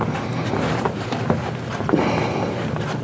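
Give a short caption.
Spin-on oil filter being turned loose by hand in a tight space against the exhaust headers.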